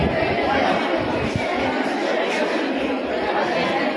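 Indistinct chatter of many people talking at once in a large room.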